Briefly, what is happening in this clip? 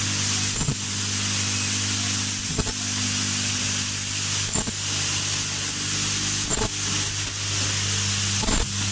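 Automatic fiber optic adapter assembly machinery running, with vibratory bowl feeders humming steadily under a strong hiss.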